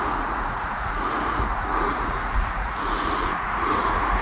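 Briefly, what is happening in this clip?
Crickets chirping steadily in evenly repeated pulses over a continuous high trill, with a low wind rumble on the microphone.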